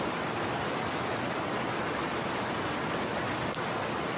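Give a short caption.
Steady rushing of a mountain headwater stream.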